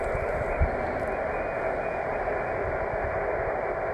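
Yaesu FT-450D HF transceiver's speaker giving a steady hiss of band noise on 40 metres, narrowed by the receiver's filter so that it sounds muffled. There is a brief low thump just under a second in.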